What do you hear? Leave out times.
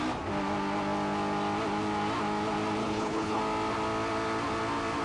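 Race car engine heard from inside the cockpit, held at high revs for long stretches. The revs fall off sharply and climb again a few times.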